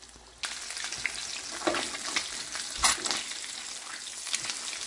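Eggs frying in bacon grease in a cast-iron skillet, a steady sizzle that starts about half a second in, with a metal spatula scraping and clicking against the pan several times.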